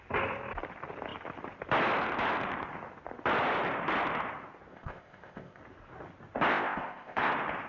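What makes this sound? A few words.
gunshots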